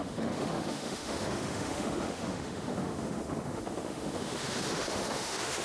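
Small waves washing up a sandy beach, with wind buffeting the microphone; a wash of foam hisses in loudest about two thirds of the way through.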